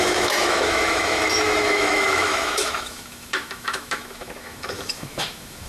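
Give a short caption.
Drill spindle motor starting up and running steadily while a small twist drill bores a hole in a metal plate clamped in a machine vise.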